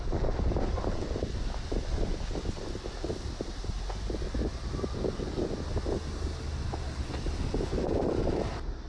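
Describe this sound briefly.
Wind noise on the microphone of a Sony Xperia 1 V smartphone recording video outdoors with its intelligent wind filter switched off, while the person filming runs.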